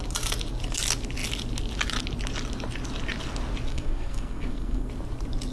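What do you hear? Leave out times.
Shiba Inu chewing a crunchy whole capelin fish treat: irregular sharp crunches as the fish breaks between its teeth, with short pauses in between.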